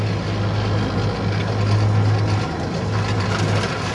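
Steady low hum under a constant rushing noise, heard while riding a chairlift, mostly wind on the microphone.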